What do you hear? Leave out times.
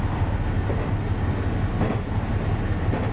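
Ibara Railway diesel railcar heard from inside while running at speed: a steady low engine and rolling drone with the irregular clatter of the wheels over the track.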